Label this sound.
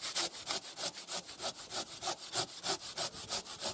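hand saw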